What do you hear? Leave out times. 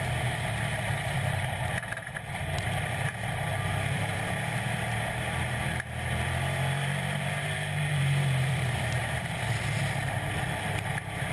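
Street stock race car's engine at racing speed, heard from inside the car.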